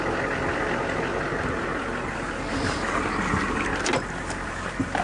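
A vehicle engine running steadily, with a sharp click about four seconds in and smaller clicks near the end.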